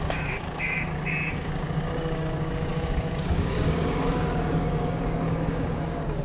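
JCB 3DX backhoe loader's diesel engine running steadily under work, with a reversing alarm beeping about twice a second that stops about a second in. A steady whine rises over the engine from about one and a half seconds in.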